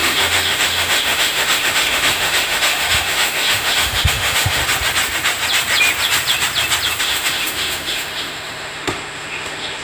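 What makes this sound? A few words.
falling grain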